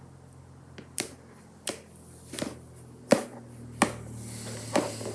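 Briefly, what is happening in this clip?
Small plastic toy monster figures handled and knocked against each other and on a tabletop: a long string of irregular sharp clacks and taps with rubbing between.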